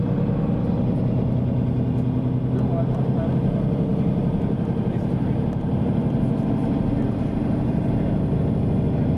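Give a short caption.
Steady running noise of a moving vehicle heard from inside it: engine and road rumble, holding an even level throughout.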